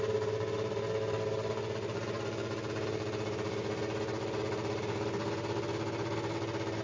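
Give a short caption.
Brabham BT52's BMW M12/13 1.5-litre turbocharged four-cylinder Formula One engine idling steadily, heard close up at the open engine bay.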